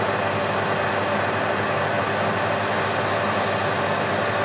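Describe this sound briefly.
Metal lathe running fast, a steady mechanical drone with many steady tones, spinning a gasket sheet against a craft-knife blade in the toolpost to cut a round oil-filter canister seal.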